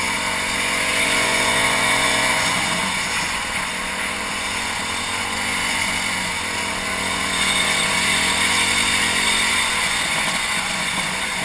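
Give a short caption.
Small single-cylinder motorcycle engine (BaltMotors Motard 200) running under way, its revs rising and falling.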